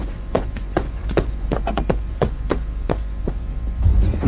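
Footsteps on a hard floor, short sharp taps about two or three a second, with one louder knock near the end.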